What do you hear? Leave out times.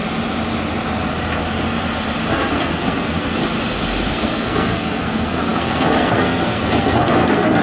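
Diesel excavators and dump trucks working.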